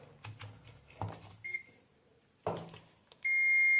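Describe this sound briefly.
UNI-T clamp meter being handled and switched.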